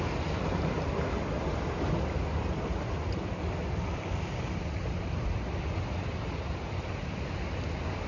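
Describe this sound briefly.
Wind buffeting the microphone over water lapping against a small boat.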